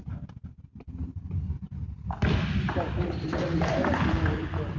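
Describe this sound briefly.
Table tennis ball clicking back and forth between paddles and table in several rallies, each cut off by a short pause. The clicks echo in a large hall.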